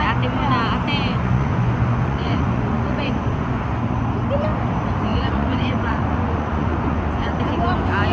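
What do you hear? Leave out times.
Steady low hum of city traffic, with people talking quietly over it.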